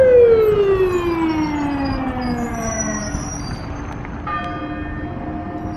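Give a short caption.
Emergency vehicle siren on a city street: a fast yelp.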